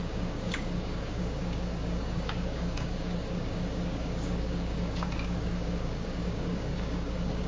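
A steady low hum of room noise, like a running fan, with a few faint clicks and smacks from eating and handling mussel shells.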